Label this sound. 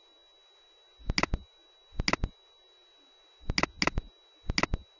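computer mouse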